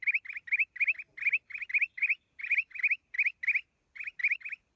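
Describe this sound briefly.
Black-crested bulbul calling.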